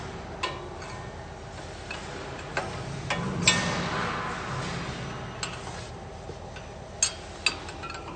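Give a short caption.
Steel open-end spanner clinking and scraping against the bearing bolts and metal frame of a jute cutting machine as the bolts are adjusted.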